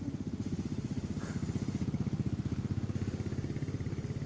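A small engine running with a fast, even pulse, growing a little louder in the middle and easing off again.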